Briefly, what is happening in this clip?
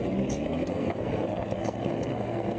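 A weight-shift microlight trike's engine and propeller running, with heavy wind rush on the microphone.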